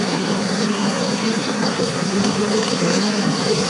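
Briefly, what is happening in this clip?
Honey bees from an open hive of Italian bees humming steadily, with a faint fast ticking high above the hum.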